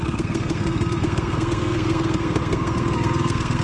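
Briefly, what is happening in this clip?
Yamaha WR450F dirt bike's single-cylinder four-stroke engine running under throttle on a trail ride, its pitch rising and falling as the rider works the throttle.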